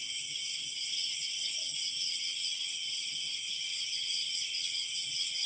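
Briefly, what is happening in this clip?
Night chorus of crickets, a dense, steady, high-pitched trilling, with faint low calls underneath.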